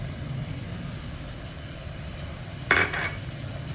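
Chicken frying quietly and steadily in ghee in a nonstick wok, with one sharp clink of kitchenware against the pan about three seconds in.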